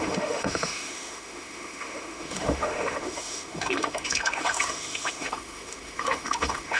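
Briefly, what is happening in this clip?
Sea water splashing and gurgling in irregular bursts, partly muffled as the camera dips in and out of the water, while a hooked shark struggles at the side of a canoe.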